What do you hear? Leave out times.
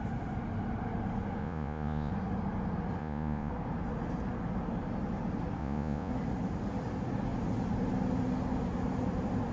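Elizabeth line Class 345 train running through a tunnel, heard from inside the carriage.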